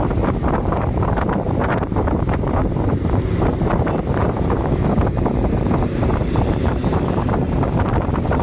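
Wind buffeting the phone's microphone in a moving car, in constant gusts, over the low rumble of the car and road.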